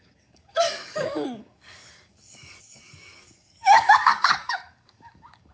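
People laughing in bursts: once about half a second in, then more loudly about three and a half seconds in, with quieter breathy laughter between.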